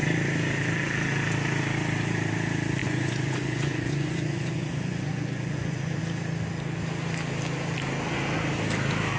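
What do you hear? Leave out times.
A motor engine running steadily with a low hum.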